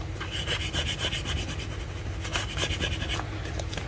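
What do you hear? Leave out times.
Home-cut vinyl letter decals being rubbed down onto a paper planner page.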